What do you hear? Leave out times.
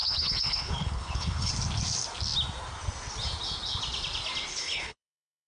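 Black redstart singing.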